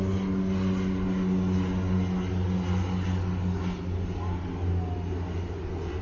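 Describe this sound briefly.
A passing engine.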